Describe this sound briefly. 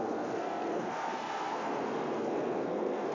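Chariot race: a continuous loud rumble of galloping horse teams and chariot wheels on the track, with crowd cheering mixed in.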